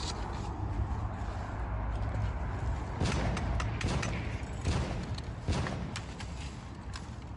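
Rustling and footsteps in dry brush and dirt, with a cluster of sharp clicks and knocks about three and a half seconds in and a few more shortly after.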